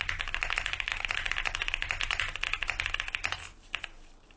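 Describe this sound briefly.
QK65 custom mechanical keyboard with lubed, filmed Alpaca linear switches on a polycarbonate plate, typed on in fast runs of clacky keystrokes.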